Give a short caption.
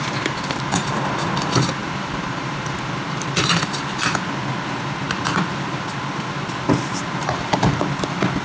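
Scattered light clicks and taps of plastic cookware being handled: a microwave egg cooker and a bottle of water set down and moved, and the cooker's dome lid fitted onto its base.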